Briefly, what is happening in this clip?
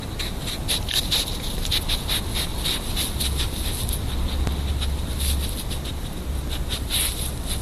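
Badgers foraging close by: irregular crackling and clicking of snuffling, rustling in the grass and chewing, coming in clusters. A faint steady hum lies underneath.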